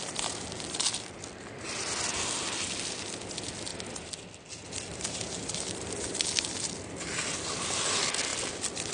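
A handful of beach pebbles and sea glass shifting and clicking against each other in a cupped hand, over a steady hiss.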